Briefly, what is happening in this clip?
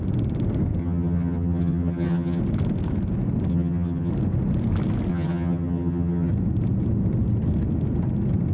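Steady low rumble of wind on the microphone.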